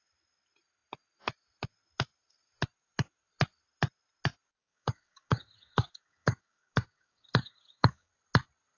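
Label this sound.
wood knocking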